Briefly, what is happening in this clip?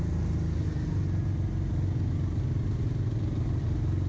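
Kawasaki Brute Force 750 ATV's V-twin engine running at low revs as the quad crawls through mud, its pitch rising and falling slightly with the throttle.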